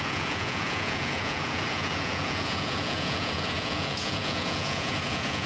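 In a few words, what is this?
diesel locomotive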